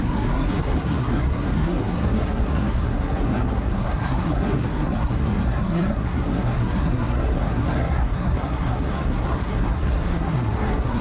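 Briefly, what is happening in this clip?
Steady low rumble of a Boeing 777's engines at taxi power, heard from inside the cabin as the plane rolls along the taxiway.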